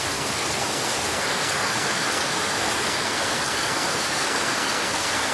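Heavy rain falling steadily on a paved yard and trees: a constant, even downpour.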